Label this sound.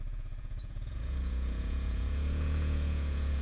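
quad engine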